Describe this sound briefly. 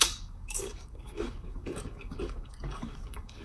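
Crunchy tortilla chips dipped in cheese sauce being bitten and chewed: a run of sharp crunches with steady chewing between them.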